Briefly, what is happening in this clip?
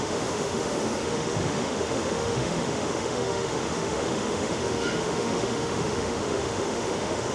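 Heavy diesel machinery running steadily under load, with a few sharp metal clanks.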